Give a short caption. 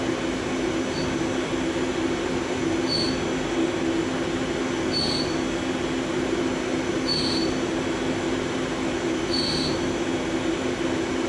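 CNC lathe's live milling tool in a WTO driven tool holder cutting a hardened 60 HRC steel pin: a steady machine hum.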